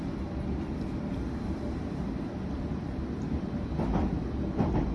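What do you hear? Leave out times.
London Underground S Stock train running, heard from inside the carriage: a steady low rumble of wheels on track.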